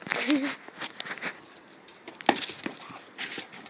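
Scattered scuffs, clicks and crinkling from dogs playing with a rubber ball on stone paving, with one sharp knock about two and a half seconds in. A short hummed voice sounds about half a second in.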